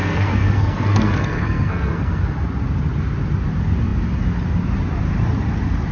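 Steady traffic and vehicle engine noise with a low hum, and a few light clicks.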